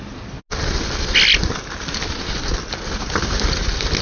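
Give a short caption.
A flock of common starlings feeding on the ground: a busy mix of harsh chattering calls, clicks and wing flutters.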